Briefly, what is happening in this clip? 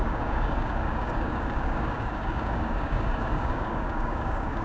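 Steady road and engine noise of a car driving at cruising speed, heard from inside the cabin.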